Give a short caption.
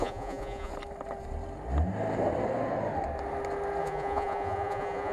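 Lada Niva 4x4's four-cylinder petrol engine running close by as the car crawls through forest undergrowth on soft ground, its pitch rising and falling as the throttle is worked.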